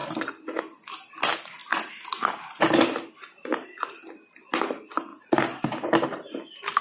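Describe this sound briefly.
Slate pencils being bitten and chewed.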